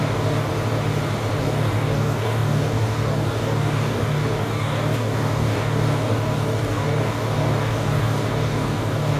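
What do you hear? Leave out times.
Refrigeration unit of a rolled (fried) ice cream cold-plate machine running: a steady low hum with a regular pulsing.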